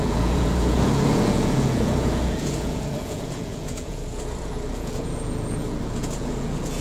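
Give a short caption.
Mercedes-Benz Citaro G articulated city bus underway, heard from on board: steady engine, drivetrain and road noise.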